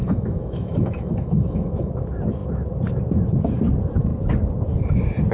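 Spinning fishing reel being wound in to bring a jig up from the water, faint irregular clicking over a steady low rumble of wind on the microphone.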